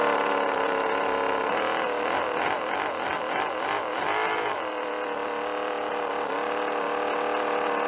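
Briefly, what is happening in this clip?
Cison V8 model engine, a miniature four-stroke V8, running at a high-pitched fast idle.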